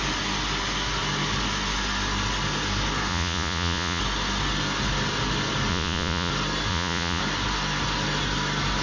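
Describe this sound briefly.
Sawzall reciprocating saw cutting through a metal exhaust pipe, its motor running continuously at a steady pitch.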